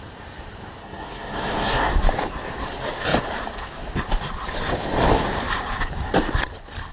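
Scuffling, rustling and irregular knocks of a barefoot person scrambling into and back out of a nylon dome tent on leaf litter, getting busier about one and a half seconds in, over a steady high-pitched night insect chorus.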